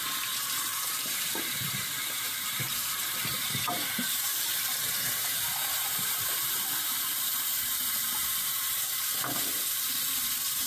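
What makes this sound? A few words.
water tap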